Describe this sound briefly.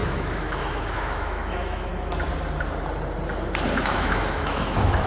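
Table tennis rally: a celluloid-style plastic ball clicking off bats and the table in quick alternation.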